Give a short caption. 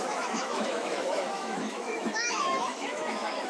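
Young children's voices as they play, over steady background chatter.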